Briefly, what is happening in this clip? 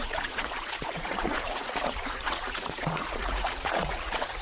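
River water rushing and splashing steadily, with many small splashes throughout.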